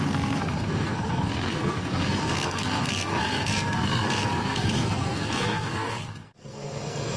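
Motocross motorcycle engines running hard in a race, one engine note rising and then falling in pitch near the middle. The sound cuts out abruptly about six and a half seconds in, then comes back.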